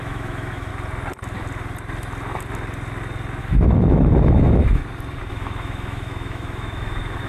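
Steady low hum of a running engine, with a loud rumbling burst about three and a half seconds in that lasts just over a second.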